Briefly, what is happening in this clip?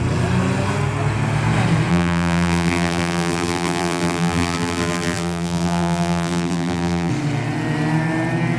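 A field of IMCA Sport Compact race cars, their four-cylinder engines revving around a dirt oval, pitch rising and falling as the cars accelerate, lift and pass.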